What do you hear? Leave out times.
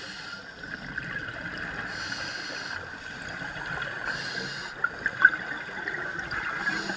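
Scuba divers' exhaled bubbles from their regulators, heard muffled through an underwater camera housing.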